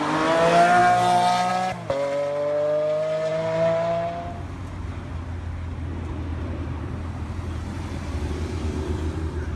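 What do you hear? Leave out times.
Lamborghini Aventador SV's V12 revving: a few light blips.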